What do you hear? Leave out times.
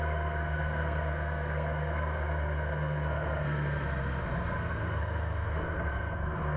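Onboard sound of a Formula Vee's air-cooled Volkswagen flat-four engine running hard at racing speed. Its pitch climbs slowly.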